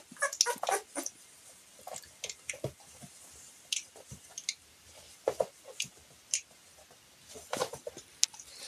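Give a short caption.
Four-week-old puppies shuffling and scrambling on a cloth blanket: faint scattered scratches, clicks and rustles.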